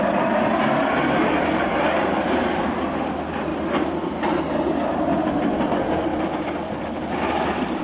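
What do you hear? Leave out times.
Snow plow trucks and cars passing on a snow-covered highway.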